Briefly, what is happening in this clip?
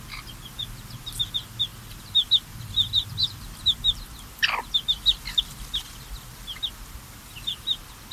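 Bantam chicks peeping softly, in quick runs of short high peeps.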